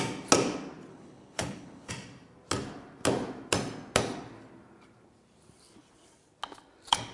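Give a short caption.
Mallet striking thin aluminium sheet on a steel bench vise, folding the soft-jaw tabs down over the vise jaws.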